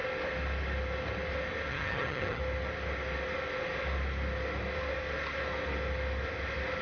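Industrial sigma mixer running under load, its blades kneading a thick paste in the trough: a steady motor and gear hum with a higher whine, and a deep throb that swells and fades every second or two as the blades work through the mass.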